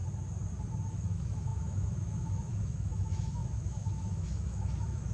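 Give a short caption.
Steady outdoor background noise: a low rumble with a thin, high, steady whine above it and faint, broken chirping. No monkey calls.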